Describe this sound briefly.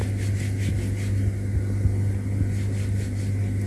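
Wooden rolling pin rolling out paratha dough on a round stone board, with light repeated knocks and clatters as it moves.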